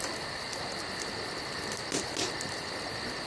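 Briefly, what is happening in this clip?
Insects chirping steadily in the night, with scattered sharp pops and crackles from a wood campfire.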